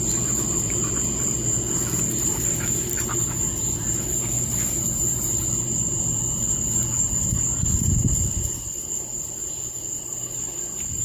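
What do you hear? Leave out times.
Night insects, crickets, trilling without a break in one high, even tone over a low steady hum.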